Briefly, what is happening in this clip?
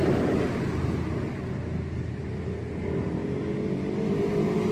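Road traffic passing close by.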